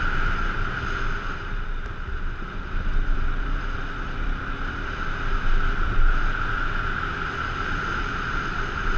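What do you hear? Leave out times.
G-max 150 motorcycle riding on a wet road, its engine running under wind rushing over the camera microphone, with a steady high whine throughout.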